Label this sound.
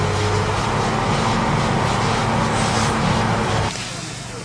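vehicle engine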